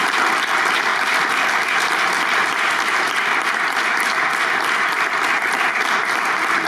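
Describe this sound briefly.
Theatre audience applauding, steady and sustained.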